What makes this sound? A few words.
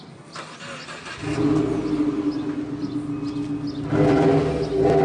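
car exhaust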